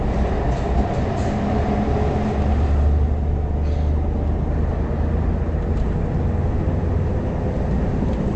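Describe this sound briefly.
Scania R580's V8 diesel engine and tyre noise heard from inside the cab of the loaded truck, a steady drone with the engine note slowly drifting in pitch.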